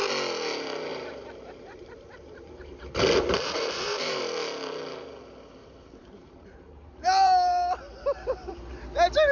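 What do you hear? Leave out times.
Cammed 5.7-litre Hemi V8 in a Dodge Challenger, warm, being revved in sharp blips through its exhaust.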